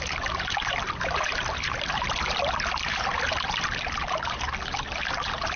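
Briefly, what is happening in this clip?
Water trickling steadily: a continuous, even wash of running water full of small splashes and drips.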